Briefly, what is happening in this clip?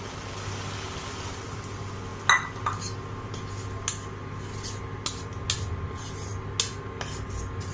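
A metal fork clinking and scraping against a metal pan in irregular strokes as beaten eggs are stirred into a tomato-onion masala. A soft hiss comes first, before the clinks begin.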